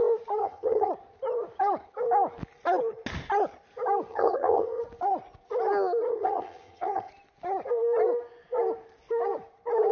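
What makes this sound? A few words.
dog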